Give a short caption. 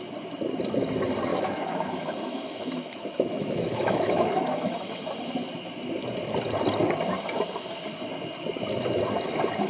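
Scuba regulator breathing underwater: a short hiss on each inhale.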